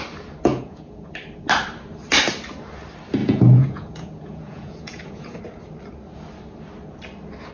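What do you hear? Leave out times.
Small plastic drink bottle handled and its screw cap twisted open.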